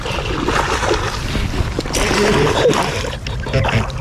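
Water splashing and sloshing as a hooked largemouth bass thrashes at the surface while being fought in to the bank, with one sharp splash about two and a half seconds in.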